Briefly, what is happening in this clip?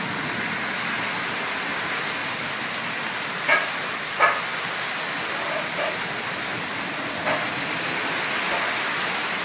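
Steady rain falling on leaves and ground, growing gradually louder.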